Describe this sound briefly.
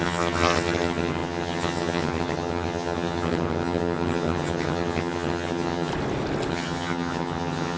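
A motorboat engine running steadily, a hum of several steady tones over the rush of water and wind.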